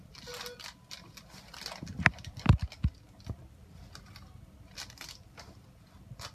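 Gloved hands peeling open and handling the paper-and-plastic wrappers of sterile 2x2 gauze and alcohol wipe packets: light crinkling and clicking, with a few sharp thumps about one and a half to three seconds in.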